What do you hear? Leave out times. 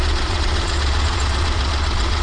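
Farmall 656 tractor engine idling steadily, with a few brief high-pitched clinks now and then.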